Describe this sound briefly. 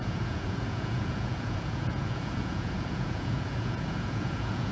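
Steady low hum of a car engine idling, heard from inside the cabin.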